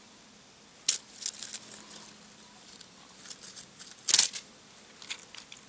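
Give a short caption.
Scattered short, dry rustles and crackles of grass and leaves as a kitten bats at and pounces on a dangling feather wand toy.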